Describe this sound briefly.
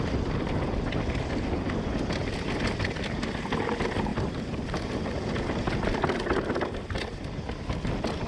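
Mountain bike riding fast down a dirt trail: knobby tyres rolling and skidding over dirt and loose leaves, the bike rattling over bumps with scattered knocks, and steady wind rushing over the camera microphone.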